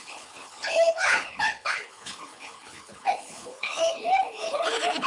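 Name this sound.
laughter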